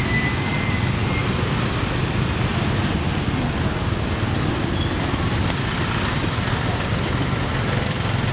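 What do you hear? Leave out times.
Steady street traffic close by: motor scooters and cars passing with their engines running, a continuous low rumble with no sharp events.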